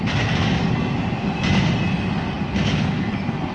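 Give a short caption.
Double-stack intermodal freight train passing at speed.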